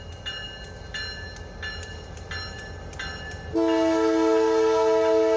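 Grade-crossing bell ringing about one and a half strikes a second over the low rumble of an approaching diesel freight locomotive. About three and a half seconds in, the lead locomotive's multi-note air horn sounds a loud, steady chord.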